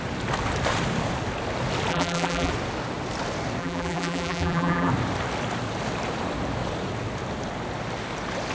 鎖港里, Magong City - In the small beach
Waves and tides, In the small beach
Zoom H6 + Rode NT4